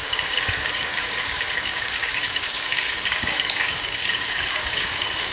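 Masala-coated quail deep-frying in hot sunflower oil: a steady, dense sizzle with fine crackling.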